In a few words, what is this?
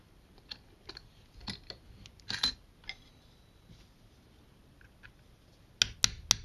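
hammer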